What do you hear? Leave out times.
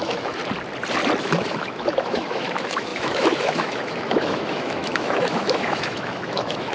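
Double-bladed kayak paddle dipping and pulling through sea water in repeated strokes, with splashing and water dripping off the blades.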